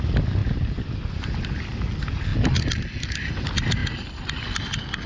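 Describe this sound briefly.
Mountain bike riding down a leaf-covered dirt singletrack: steady tyre rumble over dirt and leaves, with many quick clicks and rattles from the bike jolting over bumps, and wind noise on the microphone.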